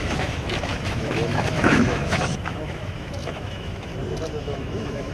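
Indistinct chatter of several people outdoors, with one voice briefly louder about one and a half seconds in, over a steady low rumble of wind on the microphone.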